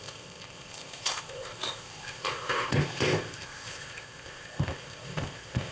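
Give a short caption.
Irregular light knocks and clacks of a stick blender being handled against plastic containers and a countertop.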